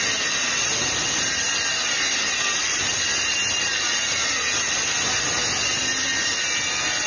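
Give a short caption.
Handheld electric circular saw running continuously while cutting through the oak staves of a whiskey barrel, a steady high whine whose pitch wavers as the blade loads in the wood.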